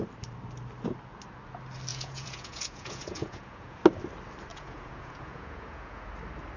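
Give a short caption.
A handful of sharp knocks and clanks.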